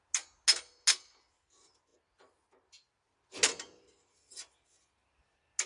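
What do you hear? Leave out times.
Metal tools clicking and clanking against a brake caliper while a welder's clamp is worked on it: about eight sharp knocks.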